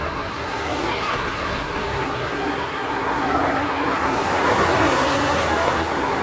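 Road traffic passing close by: tyres and engines of cars on the street, swelling to its loudest about four and a half seconds in as a car drives past.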